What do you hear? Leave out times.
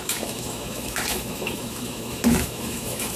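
Metal ladle stirring simmering soup in a stainless steel pot: liquid sloshing with faint clinks over a low steady hum.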